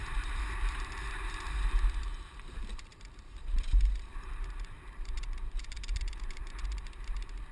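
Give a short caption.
On-bike audio of a mountain bike riding down a dirt trail.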